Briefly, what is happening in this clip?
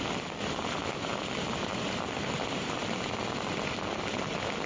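Heavy rain falling steadily, a dense, even hiss.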